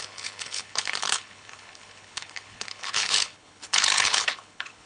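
High-voltage arc from a microwave-oven transformer burning into a computer motherboard, crackling and sizzling in irregular bursts over a steady low transformer hum.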